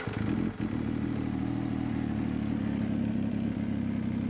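MV Agusta F3 three-cylinder motorcycle engine on its electric starter: it catches within the first half second and settles into a steady idle. This is its first start after the ECU was re-flashed with the base map.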